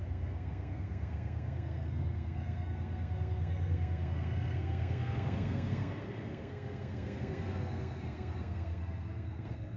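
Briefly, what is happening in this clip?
Chiltern Railways Class 68 diesel-electric locomotive 68011, with its V16 diesel engine, pulling away with a loud low engine drone.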